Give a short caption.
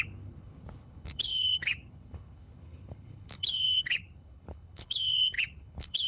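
Caged ashy tailorbird calling.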